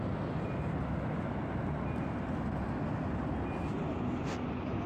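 Steady low outdoor rumble without a break, with a brief click about four seconds in.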